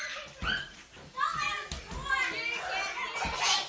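A group of children shouting and calling out over one another while they play, with a few dull thumps among the voices.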